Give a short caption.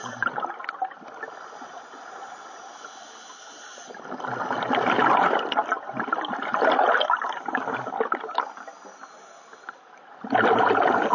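Scuba diver breathing through a regulator underwater.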